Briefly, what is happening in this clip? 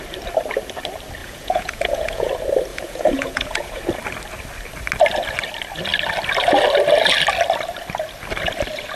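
Muffled water sloshing and gurgling heard by a camera held underwater, with scattered sharp clicks.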